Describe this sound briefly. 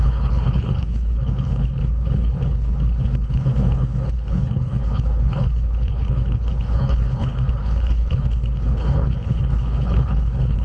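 Steady low rumble of wind buffeting a bike-mounted action camera's microphone at racing speed, with tyre and road noise from a bunch of road bikes on asphalt.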